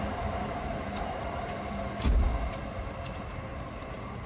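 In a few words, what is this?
train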